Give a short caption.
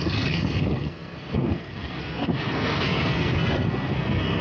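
Road traffic going by, motorbikes and cars, their engine and tyre noise swelling and fading as each one passes, with wind rumbling on the microphone.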